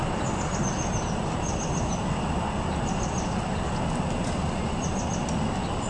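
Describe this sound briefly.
Steady road traffic noise.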